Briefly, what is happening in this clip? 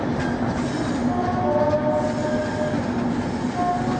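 Class 31 diesel locomotive running slowly along station sidings, its engine a steady hum.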